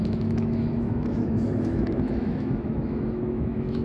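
Steady low engine rumble with a level hum running through it.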